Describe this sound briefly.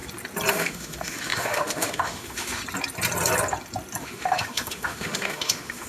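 Kitchen faucet running onto a silicone pop-it toy held over a stainless steel sink, the water filling its cups and splashing and dripping into the sink in uneven, irregular splashes.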